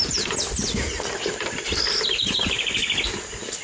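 Wild birds calling: a few short falling whistles in the first second, then a fast chattering trill of repeated high notes from about two seconds in, lasting about a second.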